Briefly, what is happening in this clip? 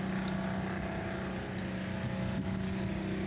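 A motor running steadily with a low, rough droning hum that holds level throughout.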